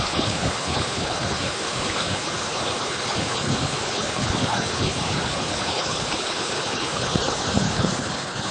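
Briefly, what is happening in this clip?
Mountain stream cascading over boulders in a small waterfall.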